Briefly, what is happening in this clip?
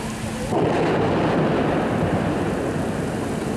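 Heavy rain falling steadily through a thunderstorm.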